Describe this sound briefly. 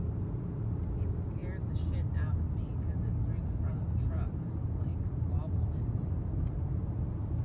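Steady low rumble of a car driving through a road tunnel, heard from inside the cabin: tyre and engine noise at a constant cruising speed.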